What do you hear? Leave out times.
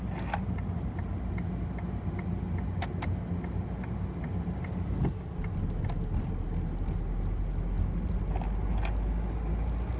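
Peugeot 206's 1.4 HDi 8-valve common-rail turbodiesel running under way, heard from inside the cabin as a steady low rumble mixed with road noise, with scattered light clicks.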